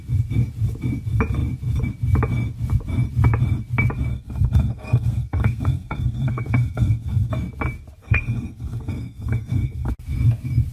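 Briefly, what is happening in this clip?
Stone roller worked back and forth on an ammi grinding stone, grinding roasted spice masala.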